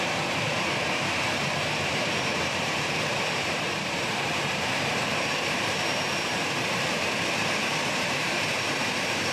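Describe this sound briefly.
Airbus A320-214's CFM56-5B jet engines running at low taxi power as the airliner rolls past.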